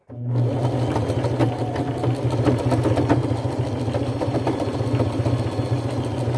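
Electric sewing machine running steadily, stitching a wide zigzag seam through layered lace and fabric: a steady motor hum with rapid needle ticks. It starts a moment in and stops abruptly near the end.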